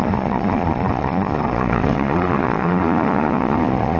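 Jet airliner's engines and airflow heard from inside the passenger cabin: a loud, steady rumble with a low hum as the plane rolls on the ground after landing.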